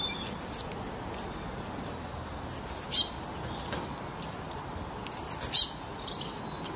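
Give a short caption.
Small songbirds chirping.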